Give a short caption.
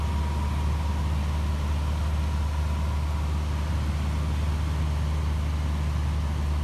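Cessna 150's four-cylinder Continental O-200 engine and propeller droning steadily in cruise, heard from inside the cabin.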